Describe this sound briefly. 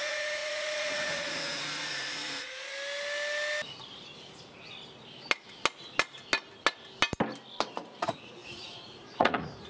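Angle grinder with an abrasive disc spinning up and grinding against the old knife's metal.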